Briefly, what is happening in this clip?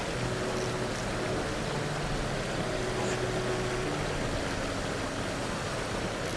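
Water rushing over a low concrete weir: a steady, even rush of white water.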